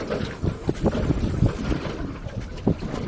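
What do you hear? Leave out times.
Wind buffeting the microphone in gusts, with water lapping and slapping against the hull of a small boat drifting on choppy water.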